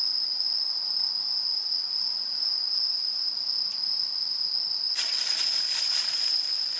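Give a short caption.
Night insects trilling in one high, unbroken tone.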